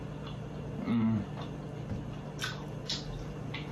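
Close-miked mouth sounds of eating: a brief low vocal sound about a second in, then a few sharp wet lip smacks and chewing clicks as food is bitten.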